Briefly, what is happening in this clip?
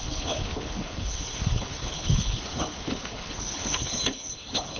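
Vertical steam engine with reversing link gear running on compressed air: a steady hiss of exhausting air with the clatter of its valve gear and cranks. The hiss dips briefly a few times.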